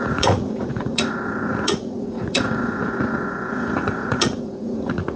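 Solid-state electric fuel pump of a 1972 VW Super Beetle switching on with a click, then running with a faint steady hum and a sharp tick every second or so. It runs but delivers no fuel, which the owner takes for a failed pump.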